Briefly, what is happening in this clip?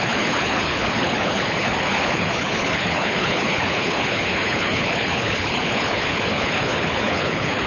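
Dudhsagar Falls, a large waterfall, giving a loud, steady rush of falling water with no let-up.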